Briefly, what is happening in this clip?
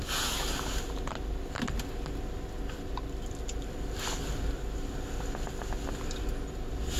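Steady low rumble of a vehicle interior, with a few light clicks and brief rustles of handling scattered through it.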